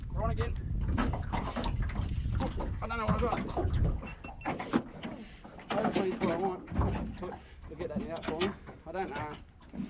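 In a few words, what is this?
speech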